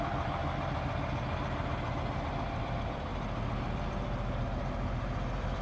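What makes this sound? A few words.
tractor engine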